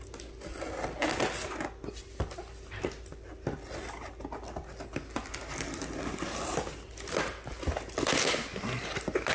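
A cardboard box and its packaging being handled and opened, with scattered rustles, taps and crinkling. Two louder tearing rips come near the end.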